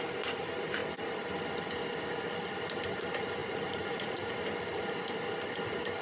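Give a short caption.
Chopped onion and green chili sizzling as they fry in a pot, a steady sizzle with many sharp crackling pops, and a wooden spoon scraping the bottom as they are stirred.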